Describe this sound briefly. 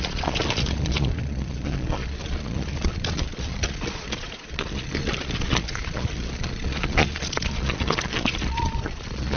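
Mountain bike descending a rocky singletrack: tyres rolling and crunching over stones, with a constant clatter of short rattles and knocks from the bike over a low rumble.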